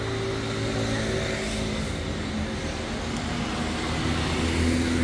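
Street traffic, with a motor vehicle's engine running at a steady low pitch that grows a little louder about five seconds in.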